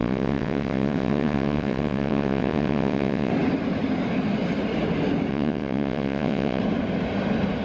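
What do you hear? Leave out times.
Electric-locomotive-hauled PKP Intercity passenger train running past at speed.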